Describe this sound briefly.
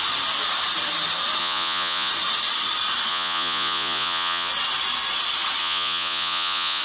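Coir fibre baler's hydraulic power unit running steadily: a constant motor whine over a high hiss.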